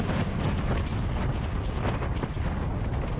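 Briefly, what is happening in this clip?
Wind buffeting the microphone of an action camera mounted on the outside of a Toyota FJ Cruiser as it drives along a dirt track, over a steady low rumble of the moving vehicle.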